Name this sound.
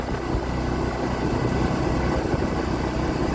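motorcycle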